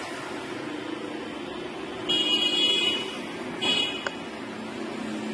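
Steady background street traffic noise, with a high-pitched vehicle horn sounding for about a second, two seconds in, and a shorter toot about three and a half seconds in.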